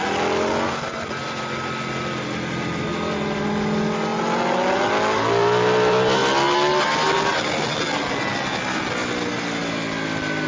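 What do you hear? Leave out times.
Racing motorcycle engines at high revs, heard from a camera bike on track: the pitch climbs hard under acceleration and falls away on the overrun into corners, several times over.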